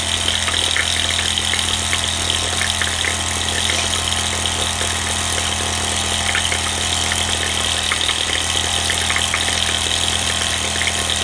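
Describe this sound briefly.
Two small Mamod SE2 model steam engines running side by side in steam. A steady mechanical running sound with a continuous hiss and a patter of small rapid ticks.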